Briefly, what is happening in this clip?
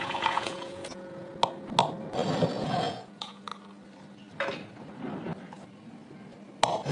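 Stainless steel mixer-grinder jar being handled on a counter: a few sharp clinks and taps, with short scraping sounds between them.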